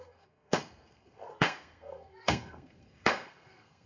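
Consumer fireworks firing in quick succession: four sharp bangs at a steady pace, a little under a second apart, each with a short fading echo.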